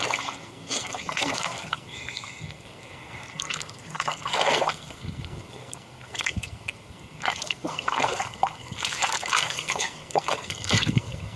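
Hands splashing and squelching in shallow muddy water, in irregular short bursts, while fish are groped for in the mud by hand. The sharpest splash comes about nine seconds in.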